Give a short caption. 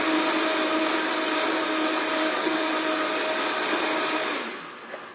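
High-powered countertop blender running steadily as it purées steamed cauliflower, carrots and cashews into a thick dip.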